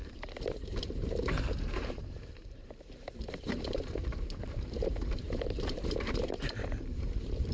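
Jamis Defcon full-suspension mountain bike rolling over a rocky trail: tyres rumbling on rock, with frequent knocks and clatters from the bike over a steady low rumble.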